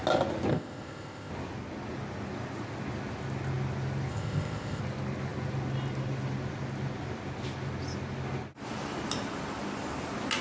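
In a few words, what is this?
frying food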